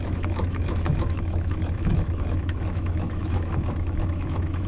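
Truck engine running steadily with a low hum, with scattered light clicks on top.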